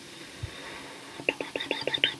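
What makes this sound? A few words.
computer mouse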